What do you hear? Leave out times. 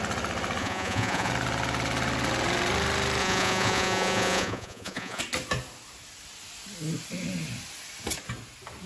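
Pfaff long-arm industrial sewing machine with triple feed and roller puller stitching heavy webbing in three runs, the first one picking up speed. Each run ends in a burst of sharp clicks as the machine stops.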